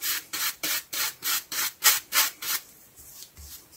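Flat paintbrush stroking grey acrylic paint onto an XPS foam block: a quick run of faint bristle swishes, about four a second, that stops about three seconds in.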